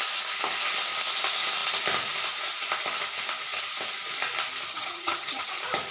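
Pabda fish frying in hot oil in a kadai: a steady sizzle with scattered sharp crackles and spits.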